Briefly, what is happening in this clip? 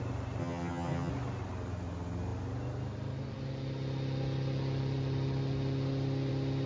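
Airboat's engine and propeller running at speed: a loud, steady drone over rushing air.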